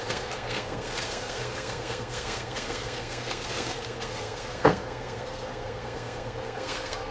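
Vegetables sizzling and crackling in a lidded frying pan on the stove, over a steady low hum. One sharp knock about four and a half seconds in.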